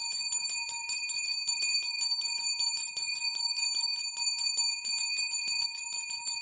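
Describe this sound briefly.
A handbell shaken rapidly.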